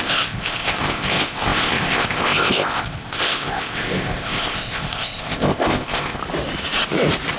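Dry leaves and clothing rustling with scattered crackles and small knocks as the hunter shifts on the forest floor and handles a pack.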